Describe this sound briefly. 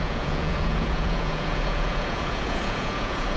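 Truck engine running steadily with a low hum, the truck hitched to a boat trailer under a hall roof.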